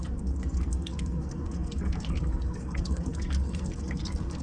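Dirty washing-machine drain water dripping and trickling from the opened drain pipe into a bucket in small irregular drops, over a steady low hum. The water is black with soap-scum buildup.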